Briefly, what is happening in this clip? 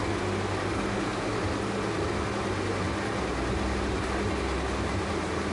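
Steady mechanical hum with a continuous low drone and an even background noise.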